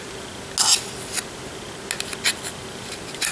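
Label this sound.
deburring tool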